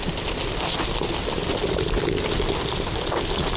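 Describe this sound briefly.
Underground soil recording: a steady high hiss with scattered small clicks and scratches at an irregular pace, the sounds of soil life moving below ground.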